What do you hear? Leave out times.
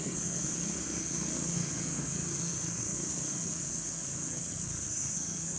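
Steady outdoor background of road traffic, a low continuous rumble.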